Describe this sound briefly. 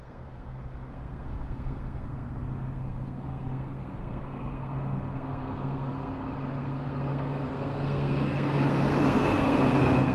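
A vehicle passing over a steady low hum.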